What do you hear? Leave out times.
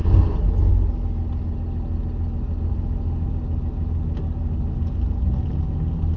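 Keys clicking in the ignition.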